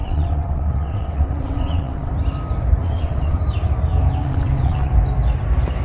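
Small birds chirping faintly, short quick chirps scattered throughout, over a steady low rumble.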